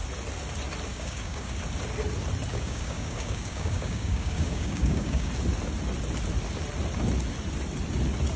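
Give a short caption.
Steady rain falling.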